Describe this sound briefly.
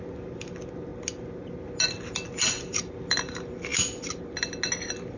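Cutlery and dishes clinking.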